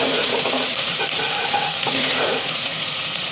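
Garlic frying in shallot oil in a pan, a steady sizzle with a few light clicks from the utensil.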